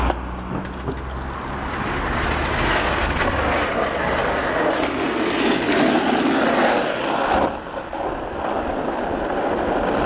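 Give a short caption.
Skateboard wheels rolling over rough asphalt: a continuous gritty rolling noise that shifts abruptly a few times.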